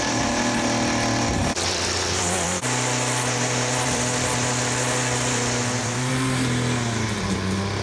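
Stihl string trimmer engine running at high revs, with a hiss of line cutting. The note changes abruptly about one and a half and two and a half seconds in and drops in pitch near the end.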